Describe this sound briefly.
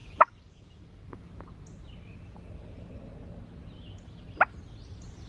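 Wild turkey yelping: two single sharp clucks.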